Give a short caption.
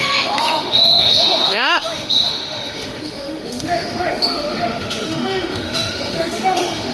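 Sneakers squeaking on a hardwood gym floor and a basketball bouncing.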